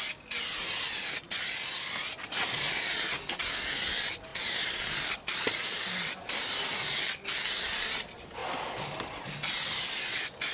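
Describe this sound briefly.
Aerosol spray can laying clear coat onto a crash helmet in short passes.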